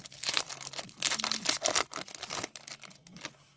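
Foil trading-card pack wrapper being torn open and crinkled, a dense crackling rustle that thins out about two seconds in to faint rustling as the cards slide out.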